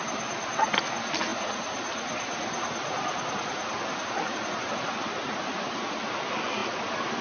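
Insects giving a steady high-pitched drone over an even outdoor hiss, with two brief sharp ticks about a second in.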